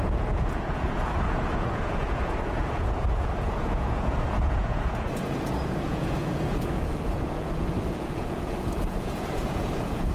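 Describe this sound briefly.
Strong wind blowing across the microphone: a steady low rush of noise that swells and eases in gusts.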